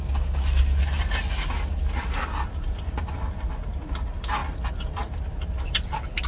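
Close-up mouth sounds of eating a barbecue chicken wing: biting and chewing with scattered wet smacks and clicks, over a steady low hum.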